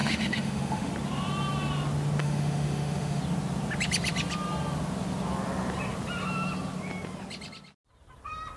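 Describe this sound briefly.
Outdoor birds chirping and calling in short trills, over a steady low hum in the first part.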